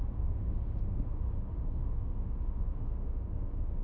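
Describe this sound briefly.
Steady low rumble inside a car's cabin, its engine idling while it waits in traffic.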